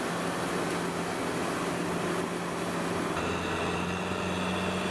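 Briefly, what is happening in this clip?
Kubota M6040SU tractor's diesel engine running steadily under load while it drags a rotary tiller through deep, wet mud.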